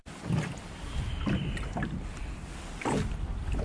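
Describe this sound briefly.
Water lapping against the hull of a small plastic boat, with scattered knocks and clicks from handling on board.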